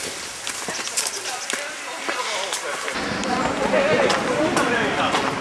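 Untranscribed voices talking, louder and fuller from about halfway through, over scattered footsteps and small knocks on a dirt forest path.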